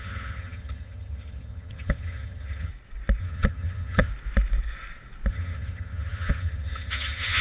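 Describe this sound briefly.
Riding fast through deep powder snow: uneven swells of hissing snow spray as the rider turns, over steady wind rumble and frequent knocks on the mounted camera's microphone.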